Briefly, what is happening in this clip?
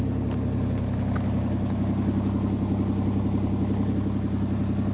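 Ford pickup's 2.9-litre V6 idling steadily, just after a cold start.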